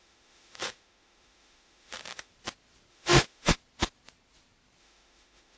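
Short static crackles and pops from an analog FPV video link, as the radio signal breaks up. There is one about half a second in, then an irregular cluster from one and a half to three and a half seconds in with the loudest near the middle, over a faint low hum.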